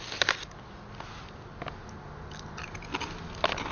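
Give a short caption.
A chip bag crinkling as potato chips are taken out, and a person crunching and chewing the chips.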